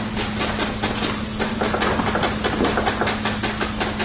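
Chinese ink brush dabbing against paper on a hanging scroll: a quick run of soft taps, about four or five a second.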